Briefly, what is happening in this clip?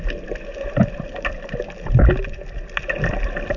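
Underwater sound picked up through an action camera's housing.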